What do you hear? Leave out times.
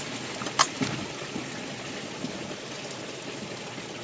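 2010 Jeep Wrangler Unlimited's 3.8-litre V6 running as it drives along a dirt trail, heard from inside the cab with steady tyre and road noise.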